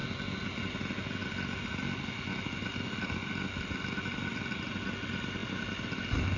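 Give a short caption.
Steady hum of a small electric motor running on the repair bench, even and unchanging.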